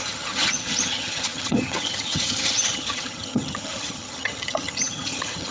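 Hollow wooden knocks and light clatter as coconut-shell bowls and a bamboo mortar and pestle are handled and set down, with one loud knock about one and a half seconds in and smaller ones after.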